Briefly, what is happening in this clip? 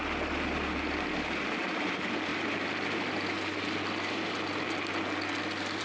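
Wind rushing over the microphone and mountain-bike tyres rolling on a dirt forest road during a fast descent, a steady rushing noise with a deep rumble.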